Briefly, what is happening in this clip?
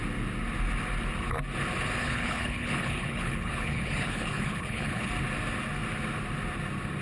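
Motorcycle engine running on the move, its pitch rising and falling as the throttle opens and closes, under a steady rush of wind on the microphone.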